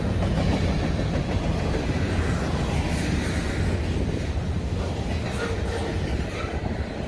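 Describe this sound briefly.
Freight cars of a long mixed freight train rolling past: a steady rumble and clatter of steel wheels on the rails.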